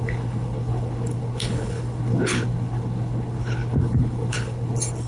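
Small clicks and taps of a metal crochet hook and stitch marker being handled while crocheting yarn, about five to six light clicks spread through the second half, over a faint low steady hum.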